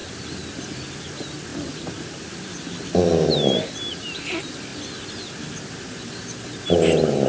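An antelope giving two short, low calls about three and a half seconds apart, each falling in pitch, with birds chirping faintly in the background.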